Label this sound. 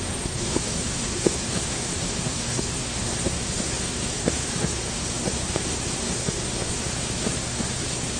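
tape hiss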